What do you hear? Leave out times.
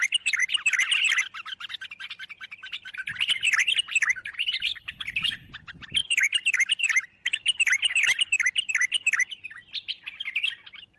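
Bulbul singing.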